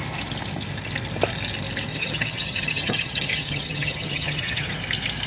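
Small whole fish frying in hot oil in a frying pan: a steady sizzle dotted with crackling pops and a few sharp clicks.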